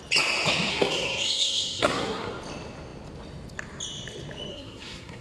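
Badminton play in a large hall: two sharp racket strikes on the shuttlecock, about half a second and two seconds in, then lighter knocks and footsteps of players on the court, all with the hall's echo.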